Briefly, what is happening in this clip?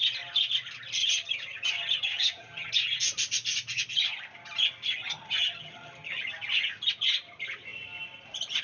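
A flock of budgerigars in an aviary chattering continuously, a dense mix of rapid chirps, warbles and squawks.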